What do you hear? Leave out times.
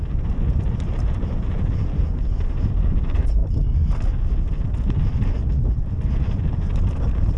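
Wind buffeting the camera microphone and knobby tyres rolling over a dirt trail as a downhill mountain bike descends at speed, with irregular rattling knocks from the bike over bumps.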